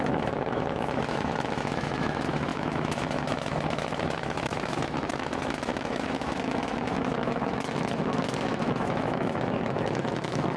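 Space Shuttle Endeavour's launch noise, from its two solid rocket boosters and three main engines as it climbs: a loud, steady rumble thick with rapid crackling.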